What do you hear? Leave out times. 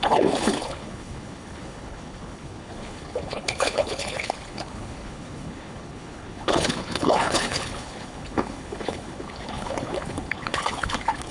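Water splashing and sloshing in four short bouts as a small hooked largemouth bass thrashes at the surface beside a float tube and is brought to hand.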